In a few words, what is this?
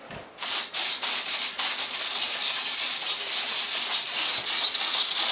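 ducted fan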